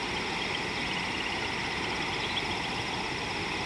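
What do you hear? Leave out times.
Steady outdoor ambience at a watering hole.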